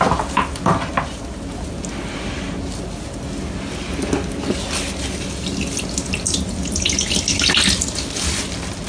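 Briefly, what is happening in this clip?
New foam sponges soaked in liquid soap being squeezed by gloved hands in a tub.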